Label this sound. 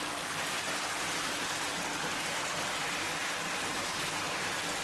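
pouring water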